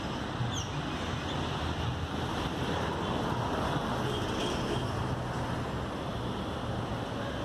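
Steady, continuous noise of highway traffic, a constant wash of tyres and engines with no single vehicle standing out.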